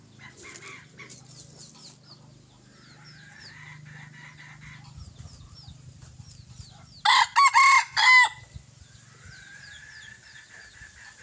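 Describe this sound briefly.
Red junglefowl decoy roosters.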